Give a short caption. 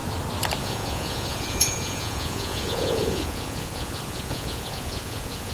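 Outdoor countryside ambience of insects chirping in a fast, even pulse.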